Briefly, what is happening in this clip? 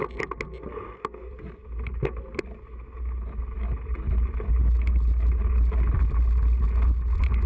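A mountain bike is handled on metal scaffolding steps, with scattered knocks and clanks.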